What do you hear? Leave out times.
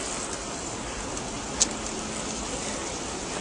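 Steady wind and tyre noise from riding a road bicycle on asphalt, with a few faint ticks.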